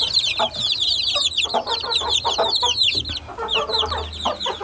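A brood of young chicks peeping continuously: many short, falling, high-pitched peeps overlapping, thinning out near the end, with a few soft knocks among them. These are chicks that are sick and not eating properly in the cold.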